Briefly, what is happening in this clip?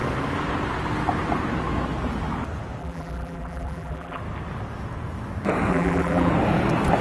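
Street traffic.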